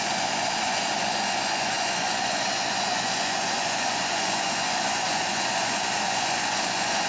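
Eddy Mark IV industrial heat gun running steadily, its fan blowing an even rush of hot air onto heat-shrink tubing.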